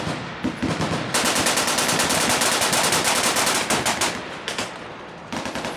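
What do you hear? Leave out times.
Fully automatic machine guns firing long, rapid bursts from a firing line, several guns overlapping, with brief lulls between bursts.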